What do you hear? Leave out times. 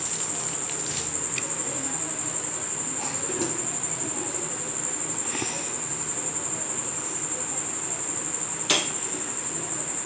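A cricket trilling steadily on one high note, with a few light clicks and knocks from bread and utensils being handled on a frying pan.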